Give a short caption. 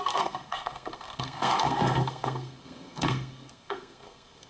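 Handling noise from a 1/18-scale ERTL model car.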